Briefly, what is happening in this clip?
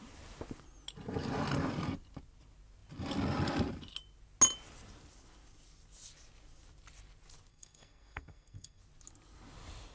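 Hands handling and working apart stiff old leather strap pieces.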